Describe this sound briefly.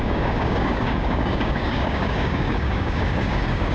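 Freight cars rolling past at close range: a steady rumble of steel wheels on rail that keeps up unbroken as the cars go by.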